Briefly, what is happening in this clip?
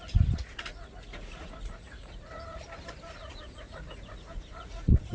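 Chickens clucking faintly.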